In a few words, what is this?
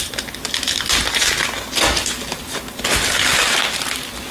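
card pack wrapper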